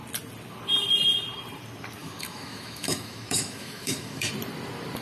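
Metal fork scraping and clicking against a plate of noodles: a brief high squeal about half a second in, then several sharp clicks in quick succession a little past halfway.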